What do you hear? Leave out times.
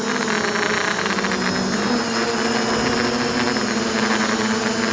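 Diatone 250 racing quadcopter's Emax 1806 brushless motors and HQ props whining steadily, recorded close up by its onboard camera.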